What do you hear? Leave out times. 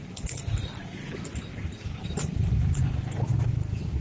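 Scattered light clicks and small clinks from hands handling macrame cord and a metal ring, over soft rustling.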